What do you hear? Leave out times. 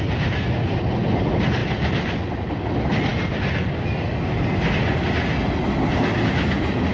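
Freight cars of a CSX mixed freight train rolling past: steady rumble of steel wheels on rail with runs of rhythmic clickety-clack as the trucks cross rail joints.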